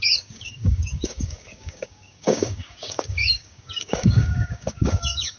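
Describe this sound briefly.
Small birds chirping now and then in short calls, over irregular low rumbling bumps and a few sharp clicks.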